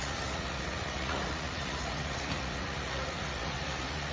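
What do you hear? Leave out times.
Heavy diesel machinery running steadily: a constant low engine hum under a continuous rushing noise.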